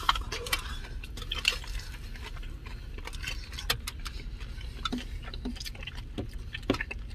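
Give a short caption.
A person biting into and chewing a birria taco: faint, scattered wet mouth clicks and smacks over a steady low hum.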